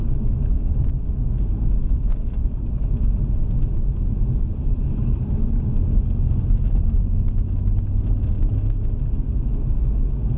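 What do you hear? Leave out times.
Alfa Romeo 166 3.2 V6 driving slowly, heard from inside the cabin as a steady low rumble of engine and road noise.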